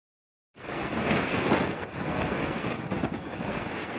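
Brief silence, then strong, gusty wind buffeting the microphone on an exposed headland, with surf breaking in the background.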